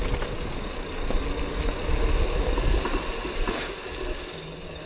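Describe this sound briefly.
Gravel bike being ridden.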